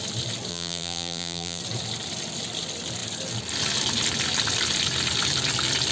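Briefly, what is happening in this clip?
Hot oil in a kadai deep-frying battered chicken lollipops.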